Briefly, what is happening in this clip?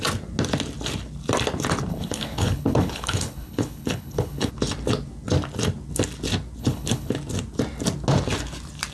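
Hands kneading, stretching and squeezing glossy slime, making rapid sticky clicks and crackles.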